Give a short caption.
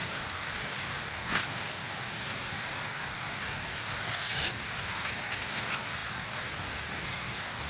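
Tent gear being handled while a tent is pitched: rustling and light clinks.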